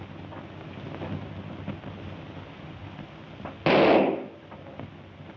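A single gunshot about three and a half seconds in, a sharp loud crack that dies away within half a second, over the steady low hum and hiss of an old film soundtrack.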